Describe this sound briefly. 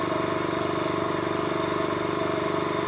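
Leybold DIVAC 2.2L diaphragm vacuum pump running steadily, with an even mechanical hum as it pumps down the vacuum chamber.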